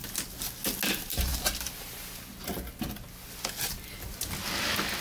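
Hands handling a taped cardboard shipping box: a sharp knock about a second in, then scattered light taps, and a short rustle of plastic or cardboard near the end.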